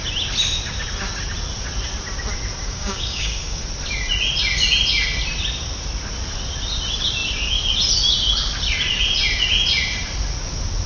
palmyra Cove July 5 2021 2
Recorded with a phone in Palmyra Cove Nature Preserve, Palmyra, NJ, USA, in July 2021. Edited with Adobe Audition.
ambiance, nature, jersey, forest, birds, USA, field-recording, new